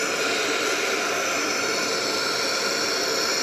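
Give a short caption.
Handheld gas torch burning with a steady hiss.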